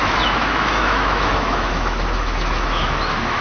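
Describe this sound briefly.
City street traffic.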